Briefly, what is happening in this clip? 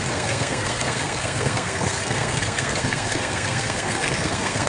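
Jet of water from a pipe falling and splashing steadily into a pond, a constant pouring rush with no breaks.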